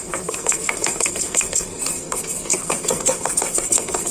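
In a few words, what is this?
spoon and bowl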